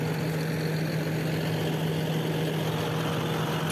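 John Deere tractor's diesel engine running steadily, a constant low hum.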